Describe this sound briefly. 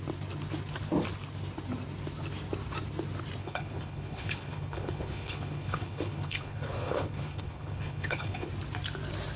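Close-up eating sounds of spicy instant noodle soup: noodles slurped and chewed, with wooden spoon and fork clicking and scraping against the bowl in scattered sharp ticks. A low steady hum runs underneath.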